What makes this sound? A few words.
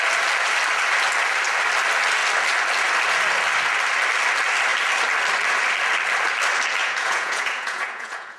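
audience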